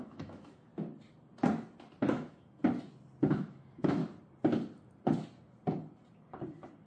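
Footsteps of six-inch black platform high-heel mules on a polished hardwood floor: a steady, regular clacking of heel and sole strikes, about three steps every two seconds, a little fainter near the end.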